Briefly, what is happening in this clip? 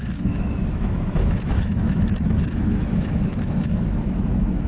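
Car traffic heard from a moving bicycle on a city street, under a steady low rumble of wind on the microphone.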